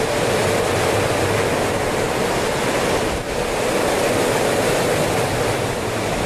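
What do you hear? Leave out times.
Strong gusty tropical-storm wind rushing through the trees and across the microphone: a steady, loud rush of noise.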